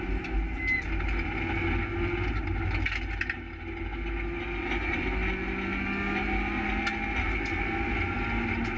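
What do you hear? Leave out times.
Renault Twingo R1 rally car's engine heard from inside the cabin, driven hard, its pitch climbing and falling through the gears.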